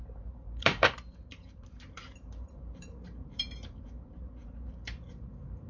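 Two sharp clacks of tableware about half a second in, then light clicks of metal chopsticks against a porcelain plate, one tap near the middle ringing briefly.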